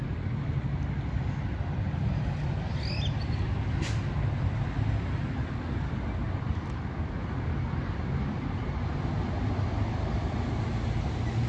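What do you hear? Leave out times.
Steady low rumble of road traffic.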